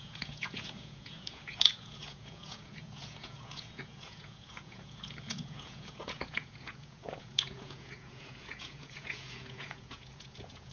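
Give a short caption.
A person chewing a Wendy's Baconator bacon cheeseburger close to the microphone: a string of short wet mouth clicks and smacks.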